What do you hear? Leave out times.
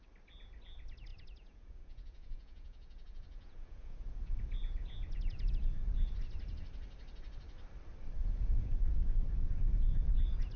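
Outdoor ambience fading in.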